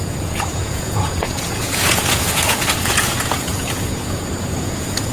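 Small splashes and scrapes of hands working in shallow river water at the bank while a bamboo set-line rod is set: a sharp click about a second in, a run of short splashes and rustles a little after, and another near the end.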